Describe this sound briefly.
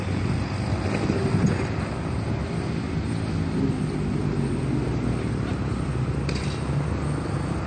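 Road traffic: a steady low rumble of vehicles.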